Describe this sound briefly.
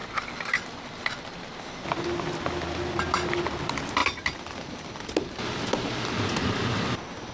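A run of dalgona-making handling sounds: sugar rustling and pouring, a wooden stick scraping and stirring sugar in a small metal ladle, and scattered taps and clinks of metal utensils.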